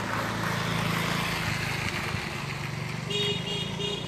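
A motorbike passing close by over the steady hum of a small engine. Near the end comes a quick run of five or six short beeps.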